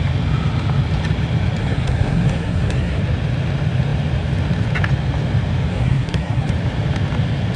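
Heater blower fan motor of a 2008 Vauxhall Corsa D running steadily, a low even hum of the motor and moving air; the mechanic suspects the motor itself is failing, since its speed intermittently drops or it stops altogether. A few faint clicks come from hands handling the plastic wiring connector on the fan housing.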